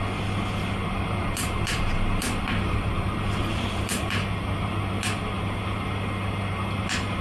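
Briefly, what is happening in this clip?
Small tactile push-buttons on a 3D-printed desktop fan's control panel clicking about fifteen times at irregular spacing, often in quick pairs.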